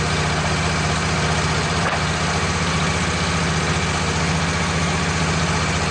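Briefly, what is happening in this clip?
Wood-Mizer LT15 portable sawmill's engine idling steadily between cuts.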